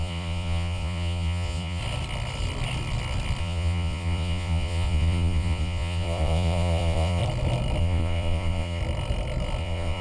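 Wind buffeting on the microphone of a GoPro Hero 1 and the rumble and rattle of a cyclocross bike ridden at speed. The rumble grows louder about five and a half seconds in as the bike comes off the grass onto pavement.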